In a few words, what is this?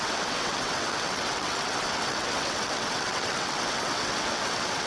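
wind noise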